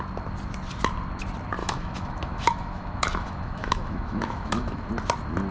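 Pickleball rally: paddles hitting the hollow plastic ball and the ball bouncing on the hard court, a run of sharp pocks about two a second, unevenly spaced.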